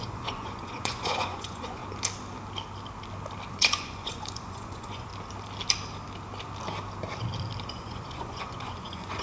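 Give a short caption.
Close-miked chewing and mouth sounds of a man eating beef bulalo and rice, with many short sharp smacks and clicks of the lips and mouth.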